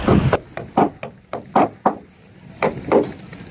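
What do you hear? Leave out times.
Hammer striking metal staples into the plank seams of a wooden boat hull: sharp, irregular taps, some in quick runs and some spaced apart.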